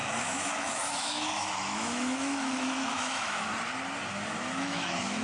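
Drift cars sliding sideways on a wet track: engines revving up and down every second or two over steady tyre noise from the spinning, sliding wheels.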